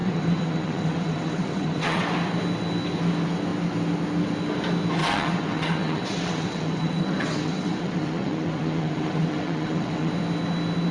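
C92K-80KJ CNC closed-die forging hammer striking a hot workpiece: several heavy blows at uneven intervals, the first about one and a half seconds in and two close together near the middle, over a steady low machine hum.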